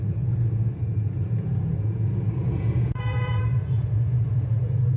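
A steady low rumble, with one short flat-pitched toot a little over two and a half seconds in.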